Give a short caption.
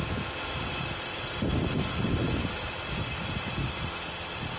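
BMW M54 inline-six engine of a 2005 325i E46 idling steadily, running on a freshly replaced cylinder-6 ignition coil fitted to cure a P0306 misfire and rough idle.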